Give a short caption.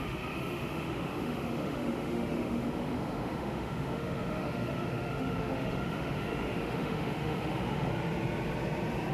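Taiwan Railway EMU800-series electric multiple unit pulling out of an underground station: a traction-motor whine that climbs steadily in pitch as the train accelerates, over the rumble of wheels on rail, growing slowly louder. The sound echoes off the station's hard surfaces.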